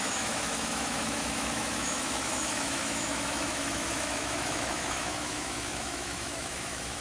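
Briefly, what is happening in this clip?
Agricultural crop-spraying multirotor drone flying low overhead, its rotors giving a loud, steady hum.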